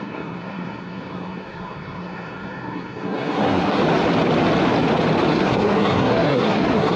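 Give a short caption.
Flowing water rushing steadily.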